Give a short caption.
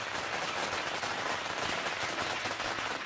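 A 250,000-piece string of firecrackers going off in one continuous, dense crackle of rapid small bangs, with no pause.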